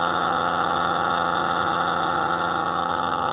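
Onboard electric starter spinning an Enya .11 glow engine. It starts suddenly, spins up briefly in pitch, then holds a steady motor whine.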